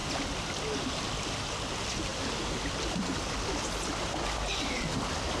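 Steady rushing and lapping of swimming-pool water stirred by swimmers, with a few light splashes.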